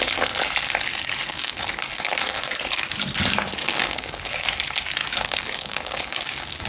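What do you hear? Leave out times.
Pink glitter slime with beads mixed in, squeezed, stretched and kneaded by hand: a continuous stream of small wet crackles and pops.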